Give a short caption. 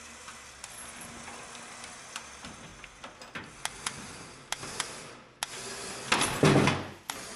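Lifting chains rattling and metal clanking as a large tractor radiator in its steel shroud is handled on a hoist.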